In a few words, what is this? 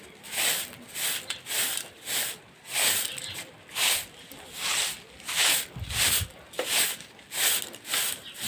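broom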